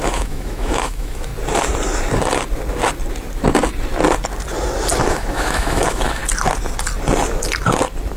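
Close-up crunching of powdery shaved ice being bitten and chewed, a dense run of sharp, irregular crackling clicks, with a metal spoon scooping ice in a plastic cup.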